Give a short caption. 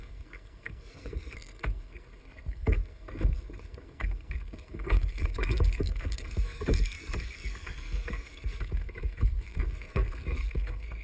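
Water sloshing and slapping against a plastic sit-on-top kayak, with wind buffeting the microphone and scattered knocks.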